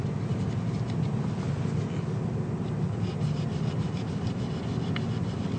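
A microfiber towel rubbing metal polish by hand into chrome lug nut covers: a quiet, scratchy rubbing, with a few light scraping ticks between about three and five seconds in, over a steady low hum.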